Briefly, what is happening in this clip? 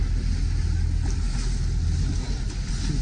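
Motorboat engine running at low speed: a steady low rumble as the boat comes up the narrow canal.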